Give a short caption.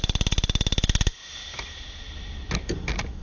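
Pneumatic rivet gun hammering a solid-shank aircraft rivet against a steel bucking bar in two rapid runs of blows.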